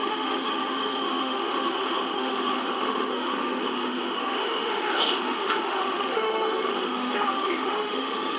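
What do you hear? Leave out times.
Steady bus interior running noise, heard as played back through a TV speaker.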